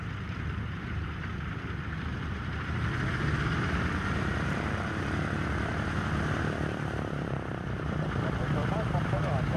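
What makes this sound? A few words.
aircraft engine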